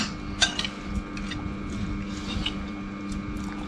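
Metal spoons clicking and scraping against ceramic rice bowls, a few light clicks with most in the first second, over a steady low hum.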